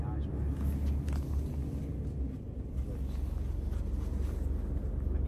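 A heavy lorry's diesel engine runs on the road, heard inside the cab as a deep steady rumble that dips briefly a little past halfway.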